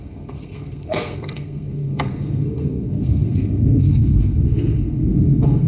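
Heavy old carved oak church door being opened: a sharp click of its ring-handle latch about a second in, a second click a second later, then a low creak as the door swings open.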